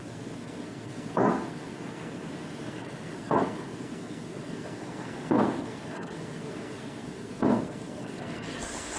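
Four sharp knocks, evenly spaced about two seconds apart.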